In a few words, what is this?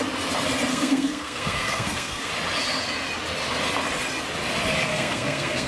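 train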